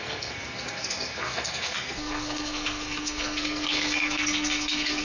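Photographic bleach poured from a bottle through a plastic funnel into the camera's developing tank: a few small knocks and clinks, then a trickling pour that grows about three and a half seconds in. A faint steady hum sits underneath from about one and a half seconds in.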